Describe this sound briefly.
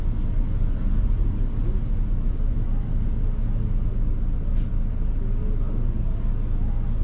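Inside a city bus cabin: a steady low rumble of engine and road noise, with a few sharp clicks now and then.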